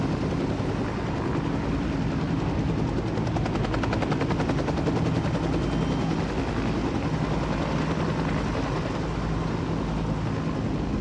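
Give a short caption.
Helicopter hovering overhead while holding a rooftop HVAC unit on a long sling line. Its rotor beats in a steady rapid pulse over a constant low engine hum.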